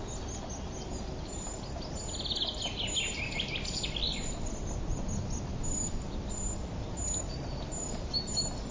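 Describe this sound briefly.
Woodland ambience with birds singing.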